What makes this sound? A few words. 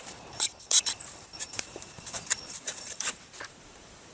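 shovel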